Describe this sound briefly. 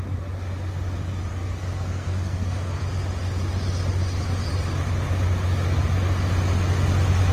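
Paddle steamer passing close by: a steady low engine hum with the churn of its paddle wheel in the water, growing gradually louder as it draws nearer.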